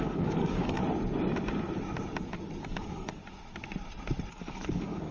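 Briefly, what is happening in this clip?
Mountain bike ridden fast down a dirt trail: a steady rush of wind over the helmet-camera microphone and tyre noise on dirt, with the bike rattling and knocking over bumps.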